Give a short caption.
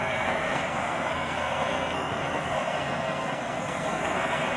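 Handheld gas torch burning with a steady rushing flame, heating aluminum up to brazing temperature for a flux-cored aluminum rod.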